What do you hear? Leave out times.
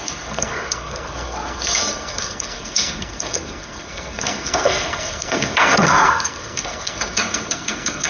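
Long metal coolant pipe on a Honda Civic 1.7L engine being wiggled and pulled by gloved hands while stuck tight in its seal: faint, irregular small clicks, taps and rattles.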